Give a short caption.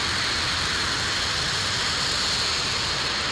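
Aerojet Rocketdyne RS-25 liquid-hydrogen/liquid-oxygen rocket engine firing at steady thrust during a ground hot-fire test: a loud, continuous rushing noise that holds an even level without any change.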